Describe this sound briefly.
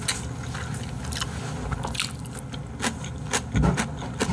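Close-miked mouth sounds of chewing Jjapaghetti noodles and crunchy cabbage kimchi: a run of irregular wet clicks, smacks and crunches.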